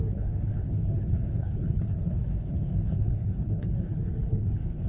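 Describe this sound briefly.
Steady low rumble inside the cabin of a Boeing 777-300ER on approach: engine and airflow noise from its GE90-115B engines, heard through the fuselage.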